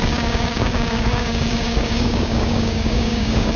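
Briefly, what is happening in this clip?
3DR Solo quadcopter's electric motors and propellers droning, heard up close from the GoPro it carries, with wind noise on the microphone.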